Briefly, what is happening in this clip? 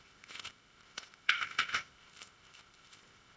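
Sticky slime being squeezed and pulled out of a plastic ice cube tray: a stream of small wet clicks and pops.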